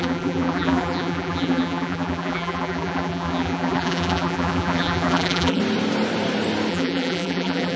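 Cat meowing over a steady low hum; the background changes abruptly about five and a half seconds in.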